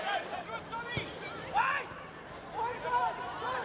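Players shouting and calling to each other on a football pitch during live play, with a single sharp knock about a second in.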